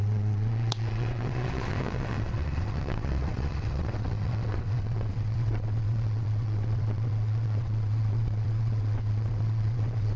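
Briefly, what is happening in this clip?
A car engine running steadily with a low drone.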